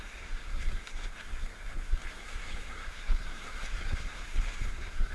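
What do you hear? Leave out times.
Waves washing onto a beach, under a steady rumble of wind on the microphone.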